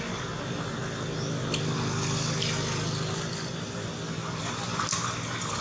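Steady low motor hum of an engine running, with three short sharp clicks, the loudest about four and a half seconds in.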